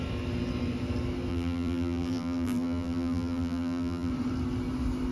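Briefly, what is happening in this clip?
Outdoor air-conditioner condenser units running: a steady mechanical hum over a low rumble.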